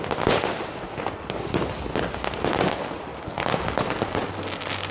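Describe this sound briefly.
New Year's Eve fireworks and firecrackers going off: a continuous run of bangs and pops at uneven intervals, some much louder than others.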